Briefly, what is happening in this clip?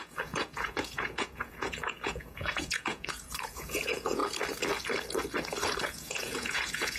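Eating sounds: noodles slurped and chewed with a dense run of wet smacking clicks, and chopsticks now and then knocking the bowl.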